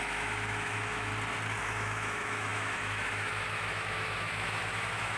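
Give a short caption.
Massey Ferguson tractor's diesel engine revving up and down in short blips.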